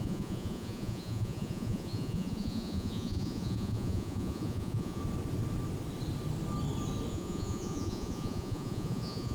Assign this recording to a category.
Soundscapes > Nature